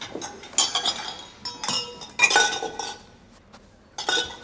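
Metal cups, goblets, bowls and pitchers clinking against one another as they are handled and packed into baskets. It is a series of sharp clinks, several of which ring briefly.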